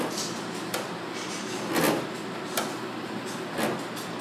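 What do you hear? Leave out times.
Knocks and scraping of a fluted pastry wheel and hands on a stainless steel worktable as ravioli are cut from a strip of filled pasta dough.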